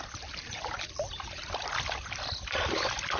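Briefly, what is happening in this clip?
Shallow flooded-paddy water splashing in irregular bursts as hands grab at a struggling fish.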